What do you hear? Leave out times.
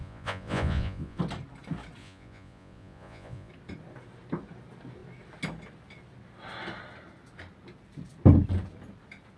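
Scattered knocks and clicks of objects being handled in a small room.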